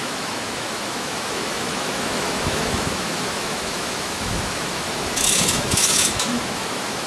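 Steady hiss, with two short bursts of rattling from the overhead lifting gear and straps holding the Corvette body, a little after four and a half and five and a half seconds in.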